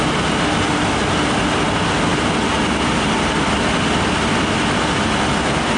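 Steady hum and hiss of workshop machinery running, with a few faint steady tones over it.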